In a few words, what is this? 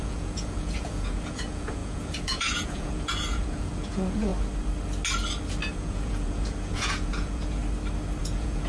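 cutlery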